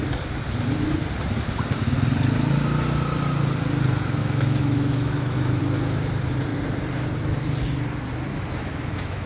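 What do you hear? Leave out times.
Heavy rain falling steadily into standing floodwater on pavement, with short high chirps repeating throughout.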